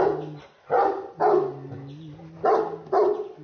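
Dogs barking while they play rough together: five short, loud barks, two close together about a second in and two more near the end.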